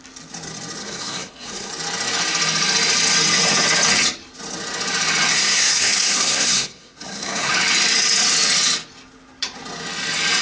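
Lathe gouge cutting into a spinning wooden bowl blank: a run of about five passes, each building to a loud hiss of shavings and breaking off suddenly, with short pauses between them.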